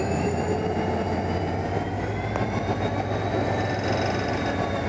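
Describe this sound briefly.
GT22 diesel-electric locomotive's engine being started.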